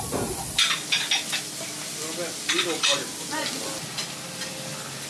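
Meat sizzling on a cast-iron tabletop grill, a steady hiss, with several sharp clicks of metal tongs and tableware from about a second in and faint chatter behind.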